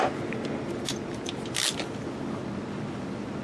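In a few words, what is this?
screwdriver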